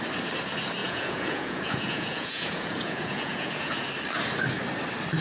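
Coloured pencil shading on paper: faint, steady scratching of the pencil lead across the page, with one brief louder scratch about two seconds in.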